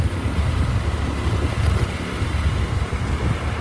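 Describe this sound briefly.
Wind buffeting the microphone over the low rumble of a motorcycle riding along.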